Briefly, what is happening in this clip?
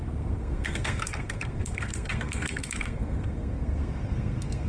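Typing on a mechanical computer keyboard.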